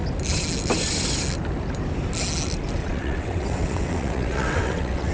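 Spinning reel and braided line whirring in two bursts, about a second long and then half a second, as the rod is cast and the reel is worked. Steady low wind and water noise runs underneath.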